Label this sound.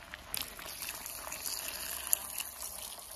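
pot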